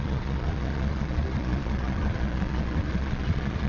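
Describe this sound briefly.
Street traffic noise dominated by a vehicle engine running steadily close by, a dense low engine sound with an even wash of road noise over it.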